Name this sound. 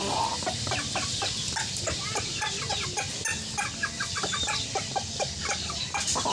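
chicken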